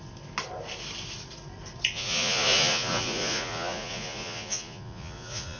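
A painted board scraping as it is slid and turned on a work table, a rough hiss from about one and a half to three and a half seconds in, with a few light knocks of the board and hands.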